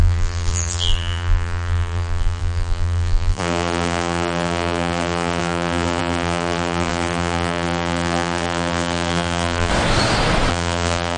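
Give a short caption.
River water rushing over a low weir.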